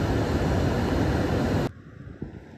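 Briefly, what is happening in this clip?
A standing Trenitalia E.464 electric locomotive gives a steady loud drone with a faint whine, the sound of its cooling fans and on-board equipment running while it waits.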